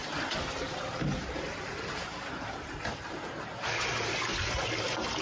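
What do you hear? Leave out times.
Water trickling steadily inside a sandstone cave, with a few soft knocks along the way.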